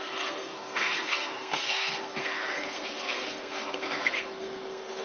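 Vacuum cleaner running with its hose nozzle sucking up wood chips from around an end mill on the milling machine table: a steady rushing hum with louder surges each time the nozzle draws in chips.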